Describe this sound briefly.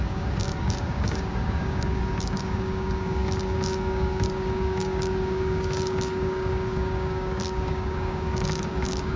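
JR West 117 series electric train running, heard from inside the passenger car: a steady rumble of wheels on rail with a level humming tone, and frequent light ticks and rattles.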